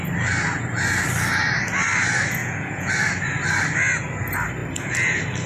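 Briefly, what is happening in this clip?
Many birds calling over and over.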